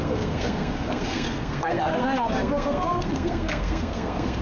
Old Town Quebec Lower Street July 24th 2010 1pm
Quebec, QC, Canada, 24 July 2010, 13:00